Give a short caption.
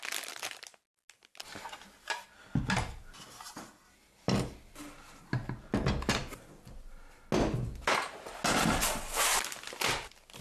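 Unpacking handling noise: plastic bags crinkling and aluminium machine parts being lifted out of foam packing and set down on a wooden table with scattered soft knocks.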